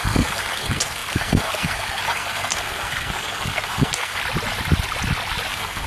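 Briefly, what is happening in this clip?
A machete chopping into wet, muddy ground to dig up a plant.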